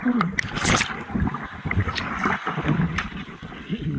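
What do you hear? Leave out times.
Pond water splashing and gurgling around a body-worn camera as a swimmer strokes through it, with many sharp knocks and clicks.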